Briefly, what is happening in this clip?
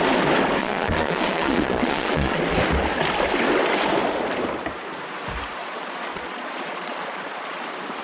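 River water rushing and splashing around a kayak running a riffle, picked up by a camera on the kayak's deck.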